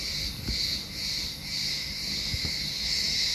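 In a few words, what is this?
insects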